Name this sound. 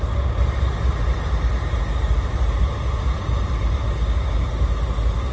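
diesel locomotive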